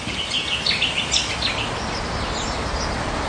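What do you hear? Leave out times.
Outdoor ambience.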